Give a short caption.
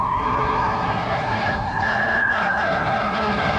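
Emergency vehicle sirens, a fire engine among them.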